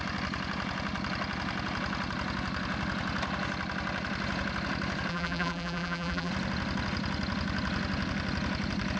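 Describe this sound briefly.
Yanmar single-cylinder diesel engine of a Quick G1000 walking hand tractor running steadily under load while plowing a flooded rice paddy.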